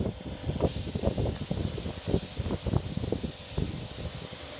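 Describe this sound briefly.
Gravity-feed air spray gun spraying paint.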